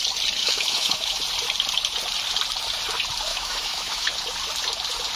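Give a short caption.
Running water trickling and splashing steadily, like a small stream or water dripping off a bank.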